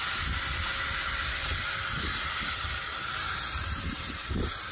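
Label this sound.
hiss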